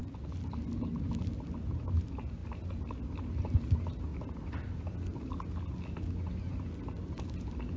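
Savannah cat lapping water from a drinking glass: a run of small, quick wet clicks from the tongue, with a couple of louder knocks around the middle, over a steady low rumble.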